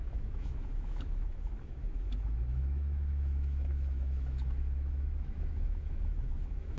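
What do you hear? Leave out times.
Jeep Gladiator Rubicon driving slowly over a rough dirt track: its engine runs with a steady low rumble, its pitch shifting a little as the throttle changes. Short knocks and rattles come through from the rough ground.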